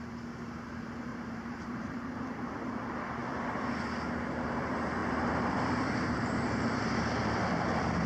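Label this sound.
traffic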